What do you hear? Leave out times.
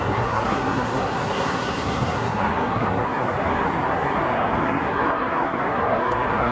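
Steady, loud roar of jet airliner engines mixed with road traffic, holding level without rising or falling.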